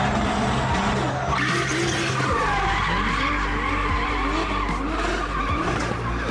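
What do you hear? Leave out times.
Nissan 350Z drift car with a forged, turbocharged Toyota 1JZ straight-six, drifting: the engine revs up and down in repeated sweeps over continuous tyre squeal.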